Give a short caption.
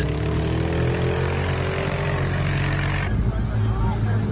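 Drag-racing car's engine at full throttle as it runs down the strip, its pitch rising steadily.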